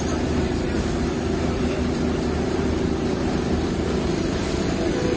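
Ship's diesel engine running steadily: a loud, even drone with a low hum.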